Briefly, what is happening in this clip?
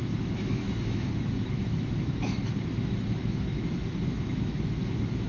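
Airliner cabin noise while taxiing to the gate: a steady low rumble with a faint, steady high whine, and a few faint clicks.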